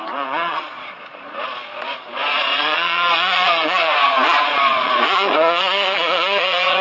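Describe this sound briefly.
Motocross bike engine revving hard, its pitch climbing and dropping again and again as the rider works the throttle and gears.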